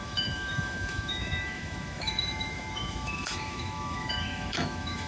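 Wind chimes ringing, several clear high tones overlapping and slowly fading, with two sharp clicks about a second apart near the end.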